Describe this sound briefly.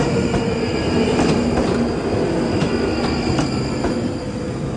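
Northern line 1995 Stock tube train running slowly along the platform: a steady rumble of wheels on rail under a hum that slowly falls in pitch.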